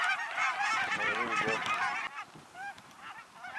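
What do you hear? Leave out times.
A large flock of snow geese calling overhead.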